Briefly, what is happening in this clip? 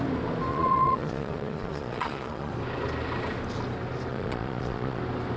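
JCB Agri Pro telehandler's diesel engine running as the machine drives across the field, its pitch rising and falling with the throttle.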